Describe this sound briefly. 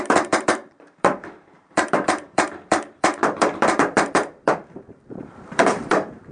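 Paintball gunfire.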